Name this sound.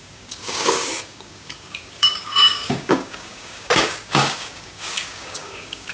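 noodle slurping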